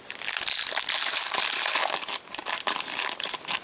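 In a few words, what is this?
foil wrapper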